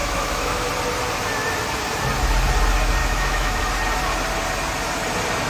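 Steady rushing of water running down water slides and churning in the foaming run-out channels, with a low rumble underneath.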